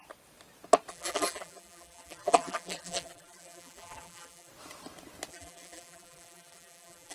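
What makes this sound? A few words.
hand handling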